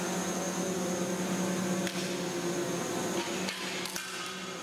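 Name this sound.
paper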